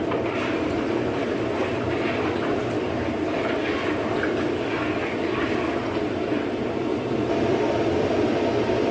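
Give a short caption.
Milk boiling and frothing in a large iron kadhai, a steady bubbling rush.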